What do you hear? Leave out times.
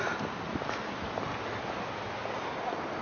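Steady rush of wind on the microphone of a handheld phone camera, with a few faint knocks from handling.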